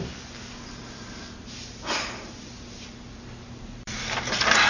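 A young woman's heavy exhale, a short sigh, about two seconds in. Near the end, paper rustling as a letter is handled.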